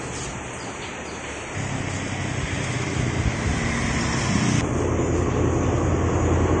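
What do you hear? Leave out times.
A motor vehicle's engine rumbling low and steady.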